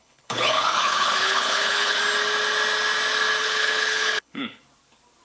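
A 5-horsepower shop vac is switched on about half a second in; its motor whine rises and settles to a steady pitch, and it is switched off about four seconds later. It is pulling zero suction because its hose is clogged.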